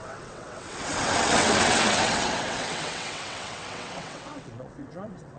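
Outdoor hiss on a clifftop that swells into a single loud rushing surge about half a second in, peaks soon after and dies away slowly over the next few seconds.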